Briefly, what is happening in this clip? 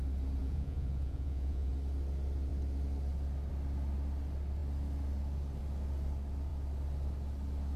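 Cessna 172's piston engine and propeller droning steadily, heard from inside the cockpit on final approach to landing.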